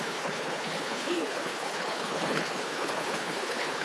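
River running high with a strong current: a steady, even rush of water.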